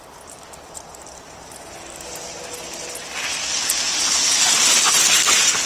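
Bicycle tyres and a dog's running paws crunching on a snow-covered road, faint at first, then swelling into a loud gritty hiss with many small crunches as the bike and dog pass close by, loudest near the end.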